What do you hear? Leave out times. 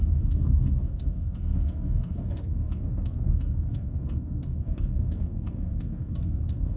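Steady engine and road rumble heard inside the cabin of a moving Chrysler car driving slowly.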